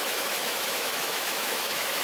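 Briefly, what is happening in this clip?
A shallow stream of water running steadily over rock, with an even rushing sound that barely changes.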